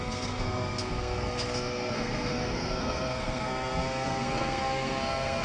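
Losi DBXL 1/5-scale RC buggy's small two-stroke gas engine running at a steady, even speed as it drives, heard close up from the car itself.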